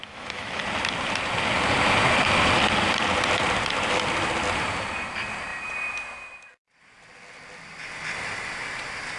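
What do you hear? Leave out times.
HO-scale model freight train of hopper cars rolling past close by: a steady rushing of wheels on track that swells and fades, with sharp clicks over rail joints and a brief high squeal. After a sudden cut, a quieter steady running sound of the train further off.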